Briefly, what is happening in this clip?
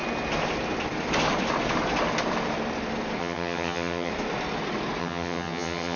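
Karosa C934 bus's Renault MIHR diesel engine running steadily as the bus drives, heard from inside the passenger cabin.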